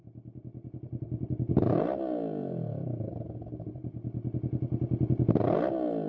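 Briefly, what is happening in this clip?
Kawasaki Versys 650 parallel-twin idling.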